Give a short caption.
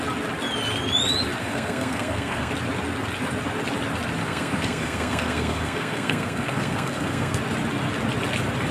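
Heavy rain falling steadily on asphalt and a parked car, with the hiss of motorbike and truck tyres passing on the wet road.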